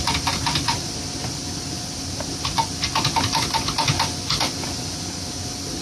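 Computer keyboard keys tapped faintly to step the text cursor down through a file: a quick run of keypresses, a pause of about two seconds, then a second, longer run of presses.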